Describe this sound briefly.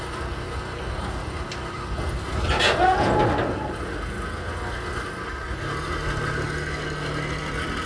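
Mahindra eMax compact tractor's diesel engine running, its note stepping up and down as it is throttled.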